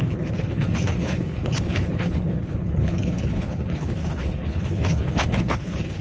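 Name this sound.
wind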